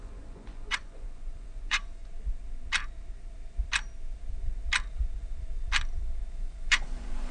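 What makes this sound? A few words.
clock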